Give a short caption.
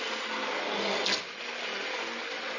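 Handheld stick blender running in a steel pot, mixing oils with potassium hydroxide solution to bring liquid soap batter toward trace.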